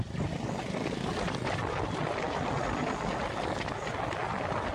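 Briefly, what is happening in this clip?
Motorcycle riding at road speed: engine running under heavy wind rush and buffeting on the microphone.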